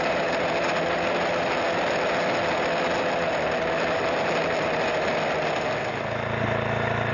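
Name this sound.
go-kart engine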